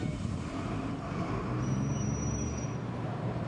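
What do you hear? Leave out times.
Heritage electric trams running on street track.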